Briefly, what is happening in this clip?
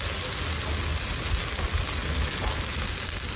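Hot steel horseshoe held against a horse's trimmed hoof, the hoof horn burning with a steady sizzle and fine crackling as the shoe is hot-fitted.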